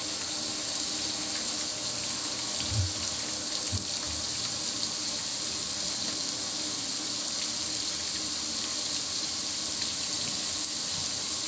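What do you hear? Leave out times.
Water spraying from a garden hose onto the metal lid and control panel of a gas grill.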